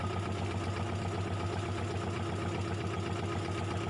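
A wooden fishing boat's engine idling steadily, a low hum with an even, rapid pulse.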